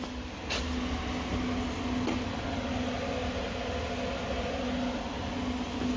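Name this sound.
machine hum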